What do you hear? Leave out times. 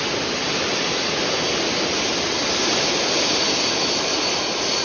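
Lockheed C-5M Super Galaxy's four General Electric CF6-80C2 (F138) turbofans running as it taxis past.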